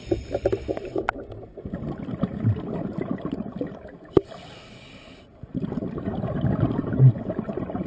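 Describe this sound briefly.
Scuba diver breathing through a regulator underwater: a short hiss on each inhale.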